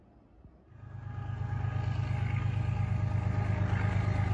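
Diesel locomotive approaching and passing close below: its engine sound swells up loudly about half a second in, then holds as a loud, steady, low throbbing.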